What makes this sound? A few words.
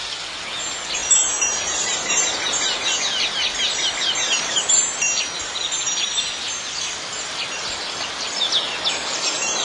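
chimes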